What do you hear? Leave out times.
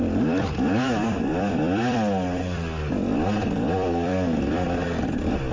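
KTM SX250 two-stroke dirt bike engine, heard from on board, revving up and down over and over as the throttle is worked on a rough trail.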